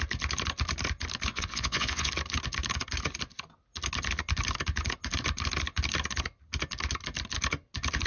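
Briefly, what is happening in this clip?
Typing on a Royal Kludge RK100 mechanical keyboard with clicky blue switches: a fast, dense run of key clicks that breaks off briefly several times.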